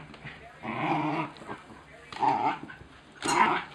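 Wire Fox Terrier puppy growling in short bursts, about one a second, while play-fighting a plush toy.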